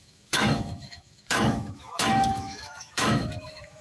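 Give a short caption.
Hammer blows driving a new wheel stud bolt into a Howo dump truck's hub flange.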